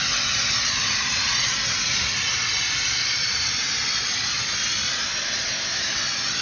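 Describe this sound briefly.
Heavy-duty 8-bar steam cleaner's lance jetting steam in a steady, loud hiss as it is worked over a car's paintwork.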